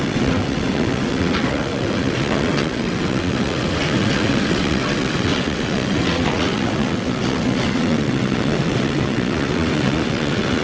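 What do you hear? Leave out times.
Freight train of tank wagons rolling past close by: a steady rumble of steel wheels on rail, with scattered clicks and clacks as the wheels cross rail joints.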